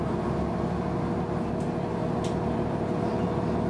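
Cabin sound of a Mercedes-Benz Citaro G articulated bus running, its OM 457 hLA six-cylinder diesel and drivetrain giving a steady drone with a steady whine over it, and a couple of light rattles a little past the middle.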